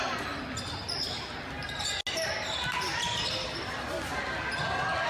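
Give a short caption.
A basketball bouncing on a hardwood gym floor amid spectators' chatter and calls, echoing in a large gymnasium.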